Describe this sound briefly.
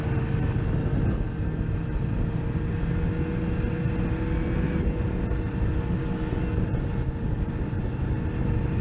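Snowmobile engine running under way, heard from on board over a constant rush of noise.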